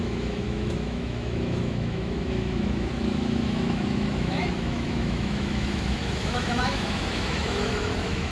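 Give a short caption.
Steady city street traffic, with vehicle engines running close by as a low, even hum. Faint voices come and go in the background.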